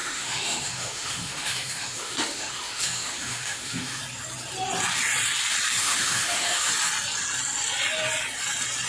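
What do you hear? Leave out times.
Marinated chicken pieces sizzling in hot oil in a frying pan, with a few clicks of tongs as the pieces are turned.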